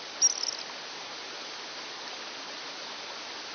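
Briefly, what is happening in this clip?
Fast river water rushing over rocks, a steady hiss.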